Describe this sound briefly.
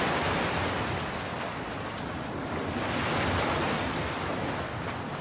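Surf breaking and washing up a sandy beach.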